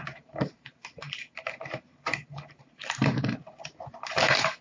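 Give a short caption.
Cardboard 2014-15 Upper Deck SP Game Used hockey card box being handled and opened by hand.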